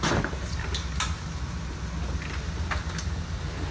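A few sharp clicks and knocks from a Baby Jogger City Select Lux stroller's frame and seat parts as it is handled. The clearest come about a quarter second and a second in, with fainter ones later, over a low steady hum.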